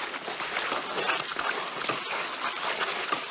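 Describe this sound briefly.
A group of soldiers crawling on their bellies through wet mud with rifles: a dense, steady scuffling and scraping, full of small knocks and rustles.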